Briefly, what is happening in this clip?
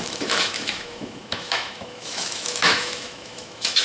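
Plastic cling film rustling and crinkling as it is stretched over a metal sheet pan and tucked around the edges, with a few light sharp taps.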